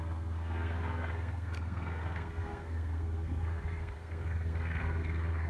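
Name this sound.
engine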